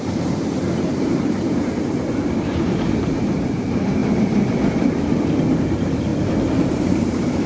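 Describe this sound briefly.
VelociCoaster, an Intamin launched steel roller coaster.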